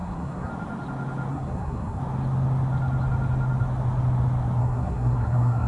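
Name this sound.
traffic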